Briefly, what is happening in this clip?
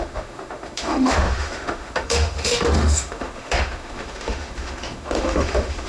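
Cardboard box being opened by hand: scraping and sliding of the cardboard, with several sharp knocks and bumps as it is handled.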